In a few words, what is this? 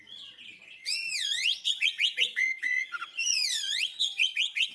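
magpie-robin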